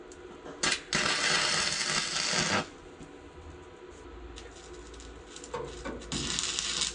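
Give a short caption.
Stick (arc) welder tacking steel: the crackle of a burning electrode, in four runs.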